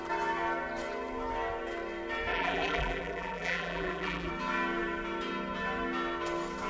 flintsbach, church bell
recorded june 6, 2008. - project: "hasenbrot - a private sound diary"
Flintsbach, Germany